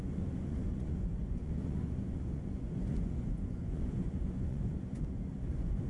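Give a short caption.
Steady low rumble of an Airbus A320's engines and airflow, heard inside the passenger cabin while the airliner climbs out after takeoff.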